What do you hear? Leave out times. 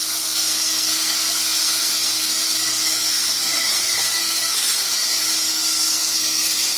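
Shop-Vac wet/dry vacuum running steadily with a constant motor whine and air rush, its hose sucking rust debris off the top of a carburetor and intake manifold.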